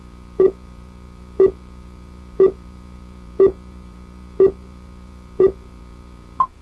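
Broadcast countdown beeps on a commercial's slate: a short tone once a second, six times, then a shorter, higher-pitched beep. A steady low hum runs under the beeps and stops with the last one.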